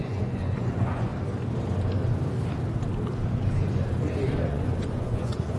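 Indistinct background chatter over a steady low hum, with a few faint clicks.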